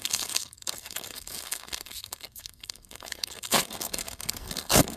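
Foil trading-card pack wrapper being torn open and crinkled by hand, with two sharper crackles about three and a half and four and a half seconds in.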